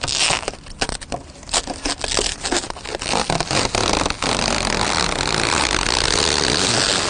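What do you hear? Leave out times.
Clear plastic wrapping being pulled off a compressor housing and crumpled by hand: irregular crinkling and tearing.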